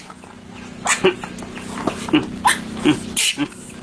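A monkey giving a run of short, squeaky calls, about six from a second in onward, some of them rising quickly in pitch.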